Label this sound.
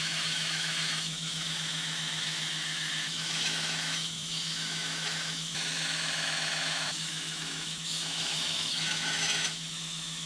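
belt grinder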